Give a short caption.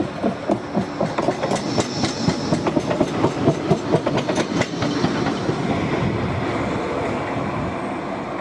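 Blackpool tram passing.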